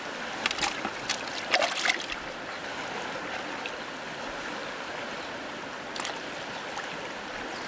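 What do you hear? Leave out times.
River water flowing with a steady rushing hiss.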